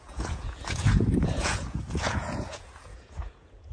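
Footsteps through wet, churned-up mud: a run of steps about half a second apart, fading near the end.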